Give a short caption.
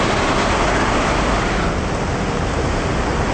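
Steady rushing, splashing noise of floodwater in a street.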